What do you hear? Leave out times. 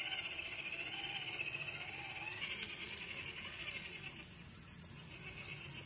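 Traxxas TRX-4 RC crawler's electric motor and gearbox whining, the pitch rising and falling with the throttle as it crawls over rock.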